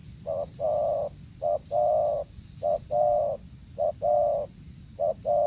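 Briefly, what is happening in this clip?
Spotted dove (tekukur) cooing.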